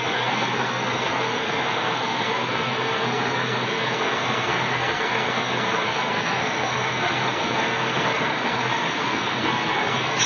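Metal lathe running, its spindle spinning a stepped steel workpiece against the cutting tool with a steady rumble and hum. A quick cluster of sharp metallic ticks comes near the end.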